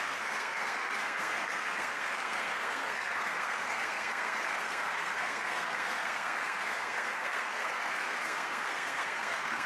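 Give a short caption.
Audience applauding, a dense and steady clapping from a full hall.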